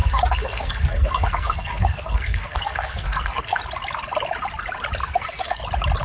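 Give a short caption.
Spring-fed woodland creek running in a steady trickle and splash over a low rock ledge into a shallow pool.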